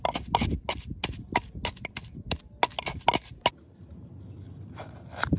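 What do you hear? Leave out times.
Wooden pestle pounding dried red chilies and garlic in a wooden mortar.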